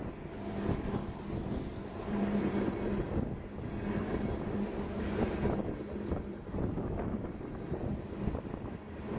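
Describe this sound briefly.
Freight train of loaded high-sided open-top trash cars rolling past close by: steady wheel-and-rail rumble with repeated clickety-clack of wheels over rail joints and a low hum that comes and goes.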